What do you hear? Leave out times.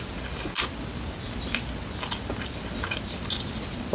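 A person chewing and biting into roast chicken wings.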